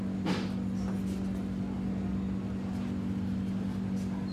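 Steady low machine hum, with a brief sharp sound about half a second in and a short thin high tone near the end.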